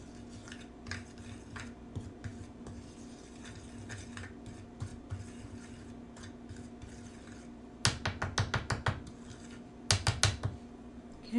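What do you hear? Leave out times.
A metal utensil stirring seasoned flour in a small glass bowl, with faint scraping ticks.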